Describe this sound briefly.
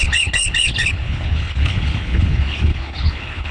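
Ospreys calling at the nest.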